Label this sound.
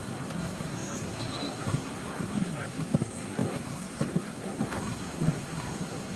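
horse hooves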